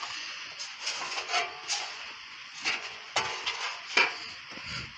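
Sheet-metal car-body panels, a new sill reinforcement and a rusted-out old one, knocking and clanking as they are handled and shifted on the ground. The sharp knocks come at irregular intervals, and the loudest is a little past four seconds in.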